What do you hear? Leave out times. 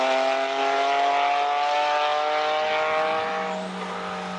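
Singer DLS Turbo's straight-piped, twin-turbo 3.8-litre flat-six driving by and pulling away under acceleration. Its pitch falls as it passes.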